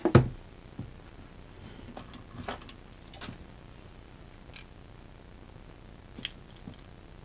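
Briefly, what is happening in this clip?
Scattered light clicks and clinks of small metal parts and hand tools being picked up and set down on a workbench.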